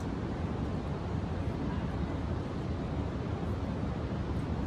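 Steady rushing noise, heaviest and fluttering at the low end: wind buffeting the phone's microphone, with a couple of faint small clicks.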